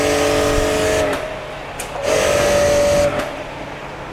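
StarQ electric pressure washer running, its motor humming and its water jet hissing against the car's wheel and lower body. It cuts out about a second in, starts again about two seconds in, and cuts out again about three and a half seconds in, each time as the gun's trigger is released.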